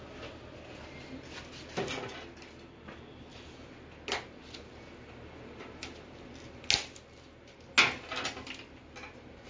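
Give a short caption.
Irregular clicks, taps and clatter of tools and small hard parts being handled while working inside an LED TV.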